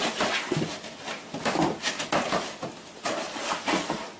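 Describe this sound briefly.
Cardboard box with divider partitions rustling, scraping and knocking as a cat pushes its head and paws into the compartments. The noise comes in two busy spells of quick scratches and bumps, with only a few clicks before and after.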